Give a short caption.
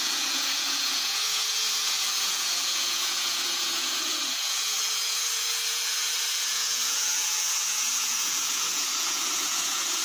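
Electric mini chainsaw cutting into a tree root, its motor whine sagging and recovering as the chain bites into the wood.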